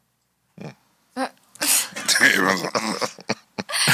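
After a brief silence, a few short breathy bursts, then people laughing and coughing in a burst of about a second and a half.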